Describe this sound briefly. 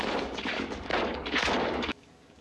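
Battle sound.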